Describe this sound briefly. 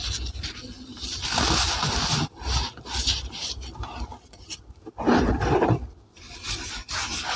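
Hands crushing and crumbling soft, powder-coated dyed cement blocks: irregular gritty crunching and rubbing as pieces break off and fall into loose powder.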